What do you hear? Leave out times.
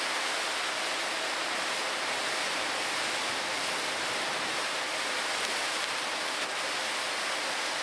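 Steady, loud rush of torrential rain and tyre spray on a flooded road, heard from inside a Hino Selega HD coach.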